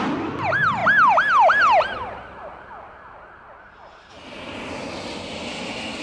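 A jet whooshes past, then a siren wails up and down rapidly, about three cycles a second, and fades away. Near the end a steady rushing jet-engine roar rises.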